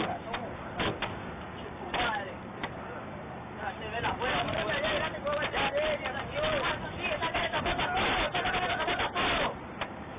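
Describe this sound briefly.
Raised, indistinct voices and frequent sharp knocks and bumps over the steady rumble of a moving bus, picked up by the bus's low-quality security-camera microphone; the knocks come from the camera being jostled and handled.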